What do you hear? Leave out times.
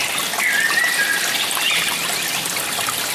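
Water trickling steadily.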